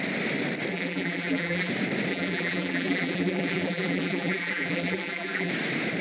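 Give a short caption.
High wind blowing through the nest tree's leaves and branches, a steady rushing rustle.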